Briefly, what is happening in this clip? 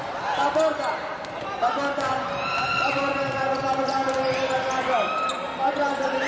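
Basketball being dribbled and bounced on a hardwood court, amid the shouting voices of players and spectators in a large gym.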